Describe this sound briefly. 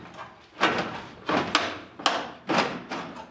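Rusty steel bed side panel of a 1971 Chevy pickup being wrenched back and forth by hand to break it off, clanking and creaking with each bend: about nine sharp metal clanks at uneven intervals, the later ones farther apart.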